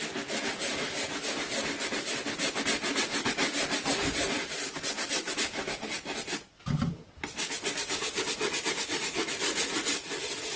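Stiff plastic scrub brush scrubbed hard and fast back and forth over a white Nike trainer's soapy rubber sole, a quick run of scratchy strokes with a brief pause about six and a half seconds in.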